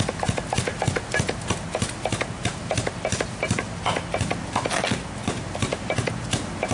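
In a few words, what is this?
hand tamper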